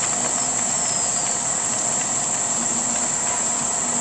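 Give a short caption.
Crickets trilling steadily and without break, over a faint steady hum.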